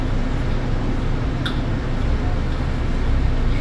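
Steady low drone of a Solaris Urbino 18 articulated city bus's engine, heard from the driver's cab while the bus creeps in slow traffic. A single short click comes about one and a half seconds in.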